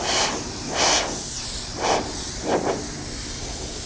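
Airbrush spraying paint onto a panel, a steady hiss that swells about four times as the trigger is worked.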